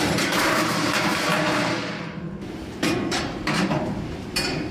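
Steel barbecue grill parts clattering and clanking as the inner charcoal pan assembly is fitted into the grill body: a long rattling clatter at first, then three sharper metal knocks, the last ringing briefly.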